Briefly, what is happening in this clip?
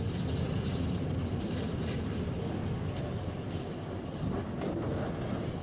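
Container wagons of an intermodal freight train rolling past close by: a steady heavy rumble with the clickety-clack of wheels over rail joints.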